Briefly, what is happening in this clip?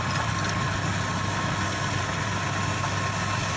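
Wood lathe running steadily with a constant low hum as a turned spindle spins, being sanded by hand against the spinning wood.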